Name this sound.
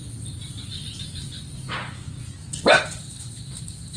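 dog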